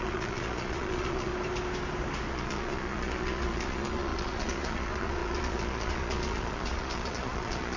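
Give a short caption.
Steady city street ambience: a continuous rumble of distant traffic with a steady droning hum under it, and faint footsteps of someone walking on paving.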